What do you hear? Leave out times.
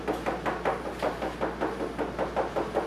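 A fork docking a raw quiche pastry base in a metal tart pan, stabbing again and again so the crust bakes evenly.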